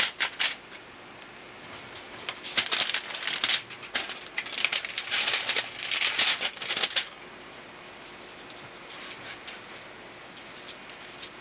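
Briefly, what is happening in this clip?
Plastic wrap and aluminium foil crinkling in intermittent spells as raw salmon fillets are unwrapped and handled.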